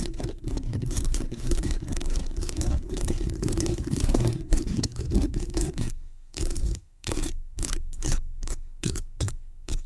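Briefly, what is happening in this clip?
Long acrylic fingernails scratching and tapping directly on a bare condenser microphone's metal mesh grille and body, close and loud, with a heavy rumble from the handling.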